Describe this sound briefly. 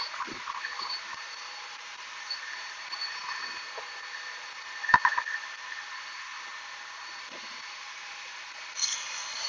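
Shopsmith Mark V running a high-speed steel Magna Dado wobble dado blade.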